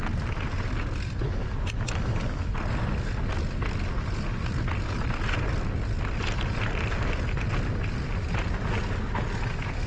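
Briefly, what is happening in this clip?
Steady wind rumble on the microphone of a camera carried on a mountain bike while riding, with scattered clicks and rattles from the bike over rough ground.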